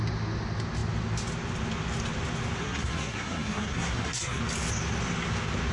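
A motor running steadily with a low hum, with two faint clicks about four and a half seconds in as a plastic wiring connector is worked onto a fog light bulb.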